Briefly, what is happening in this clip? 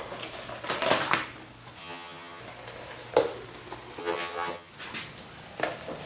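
Hardened epoxy resin being peeled off a rubber mat.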